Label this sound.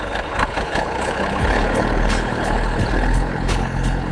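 engine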